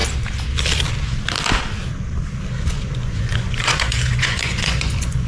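Thin plastic carry bag crinkling and rustling as a hand rummages inside it, in irregular bursts with louder rustles about one and a half seconds in and again around three and a half to four and a half seconds in, over a faint low steady hum.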